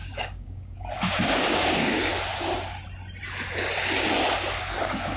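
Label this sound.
waves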